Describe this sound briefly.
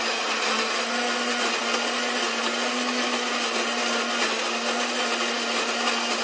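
Cuisinart electric coffee grinder running steadily, grinding whole coffee beans at its finest setting for espresso: a loud, even motor hum under a dense grinding rush.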